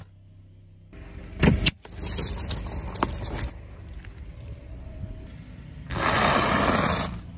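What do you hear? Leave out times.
A car tyre rolling over and crushing objects on asphalt, one item after another with short cuts between.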